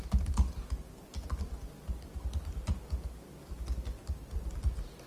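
Typing on a computer keyboard: irregular clusters of quick keystrokes, each with a dull low thud.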